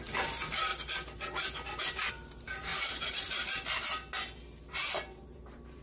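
Metal spatula scraping against a Lodge cast-iron skillet in a series of rasping strokes, working under a dosa to loosen it from the pan. The scraping stops about five seconds in.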